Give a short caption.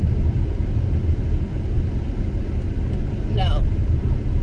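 Steady low road and engine rumble heard from inside the cabin of a car driving along a highway.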